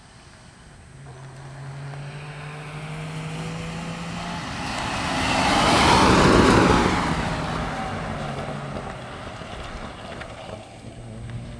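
FSO Syrena 105 small car driving past with its two-stroke engine running hard. The sound builds to a loud pass about halfway through, fades, then the engine rises again near the end.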